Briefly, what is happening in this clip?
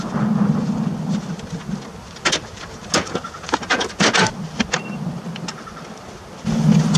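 Scattered clanks, clicks and rattles of gear being handled and moved on a steel utility trailer.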